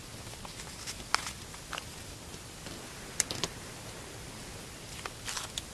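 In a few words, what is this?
paper handling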